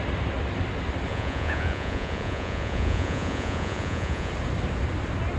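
Surf breaking and washing up a sandy beach: a steady rushing with a low rumble of wind on the microphone. A faint, short high chirp about one and a half seconds in.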